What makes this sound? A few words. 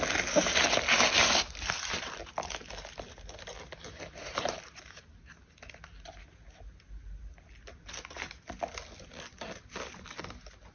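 packing paper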